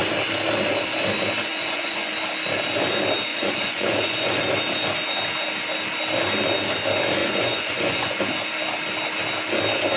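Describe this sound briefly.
Electric hand mixer running steadily with a constant whine, its beaters creaming butter and sugar in a mixing bowl.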